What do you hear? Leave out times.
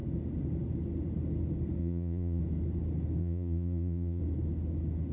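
Steady cabin noise of a Boeing 737-800 in flight, heard from a seat over the wing: the CFM56-7B turbofans and rushing air make an even low rumble, with a faint steady high whine above it.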